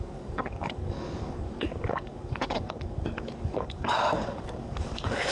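Close-miked mouth sounds of drinking from a plastic water bottle: scattered wet clicks and swallows. Then two louder bursts of paper tissue rustling, about three and a half seconds in and again near the end as the mouth is wiped.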